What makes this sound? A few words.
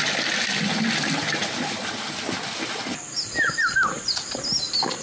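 outdoor ambience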